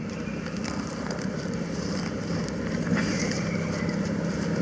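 Steady low rumble that grows gradually louder, with light crackles of dry leaves.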